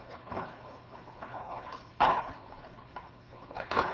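Crinkling and crackling of thin plastic packaging handled by hands, in irregular bursts with a sharp crackle about two seconds in and a cluster near the end. A faint steady electrical hum runs underneath.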